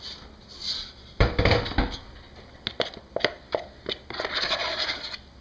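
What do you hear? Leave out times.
Thick red screen-printing ink being scraped out of a plastic cup onto the screen mesh.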